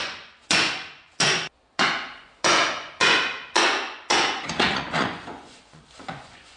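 A heavy hammer pounding the steel body of a Jaguar XJ6 banger race car shell, about a dozen hard blows a half-second or so apart, each ringing briefly. The blows get lighter in the last couple of seconds.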